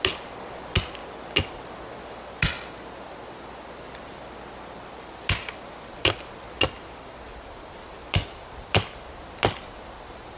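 Short-handled axe chopping into a thin standing tree trunk: eleven sharp, separate chops, mostly in runs of three with short pauses between.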